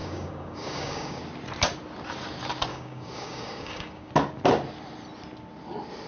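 Handheld plastic ESR meter being picked up and moved, with soft rustling and a few light clicks, then set down on a rubber work mat with two sharp knocks close together about four and a half seconds in.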